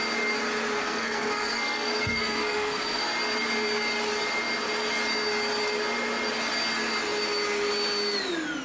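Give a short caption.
Oreck XL upright vacuum cleaner running steadily over carpet, a high whine over the motor's hum.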